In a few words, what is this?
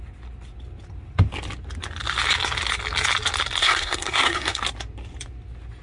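card pack wrapper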